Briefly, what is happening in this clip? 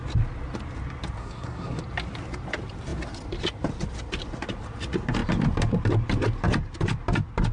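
Rustling and scraping from a Shiba Inu mother dog moving about in a whelping box right beside the microphone, her fur brushing close.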